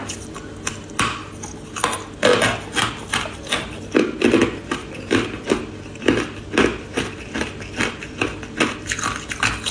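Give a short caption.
Close-miked crunching of hard ice pieces coated in matcha powder as they are bitten and chewed.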